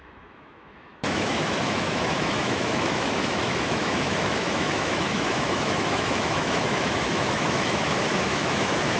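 Snowmelt mountain creek running high, its water rushing and foaming over rocks close by: a loud, steady rush that starts abruptly about a second in and cuts off just before the end.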